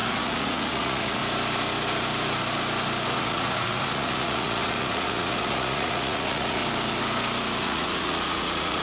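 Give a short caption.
Multi-purpose chopper/shredder/grinder machine running steadily under load, its multi-blade rotor grinding dry plant material into coarse and fine particles.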